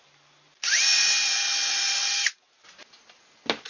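Electric drill running briefly: the motor spins up with a short rising whine, runs at a steady high pitch for under two seconds and cuts off suddenly. A single sharp click comes near the end.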